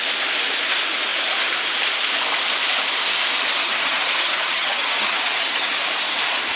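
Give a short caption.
Small waterfall running down a rock face into a forest stream: a steady, even rush of falling and splashing water.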